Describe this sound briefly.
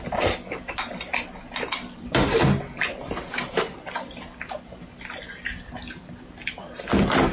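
Thick noodles slurped from a bowl of broth in several bursts, with wet chewing and sharp clicks of chopsticks and dishes in between.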